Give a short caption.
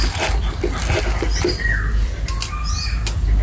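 Close handling sounds as grilled fish is torn apart and mixed into rice: a plastic bag crinkling and a few sharp knocks of a metal spoon in a steel bowl, over a steady low rumble.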